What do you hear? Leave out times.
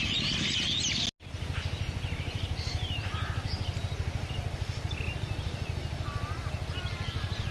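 Many small birds chirping and twittering over a steady low rumble.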